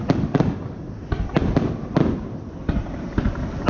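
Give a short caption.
Aerial firework shells launching and bursting in quick, irregular succession.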